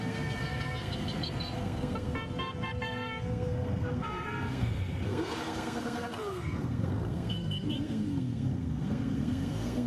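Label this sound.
motorcycles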